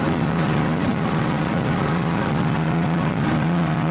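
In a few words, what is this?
lawn tractor engine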